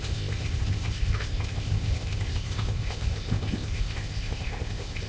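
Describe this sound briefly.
Tongs stirring and lifting pickled cucumbers in a plastic jar of brine: liquid sloshing and dripping, with small clicks, over a steady low hum.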